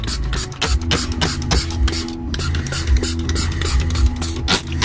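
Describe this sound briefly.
Hand trigger sprayer pumped again and again, each pull giving a short hissing spritz of wheel cleaner onto an alloy wheel.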